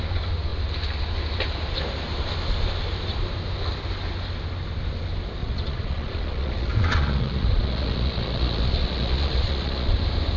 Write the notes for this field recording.
On the coast, Sound of the waves, Traffic Sound, Birds singing, Excavators, Aircraft flying through